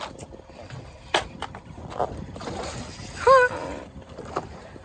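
Water and wind noise around a small boat, with a few light knocks and one brief pitched cry about three and a half seconds in.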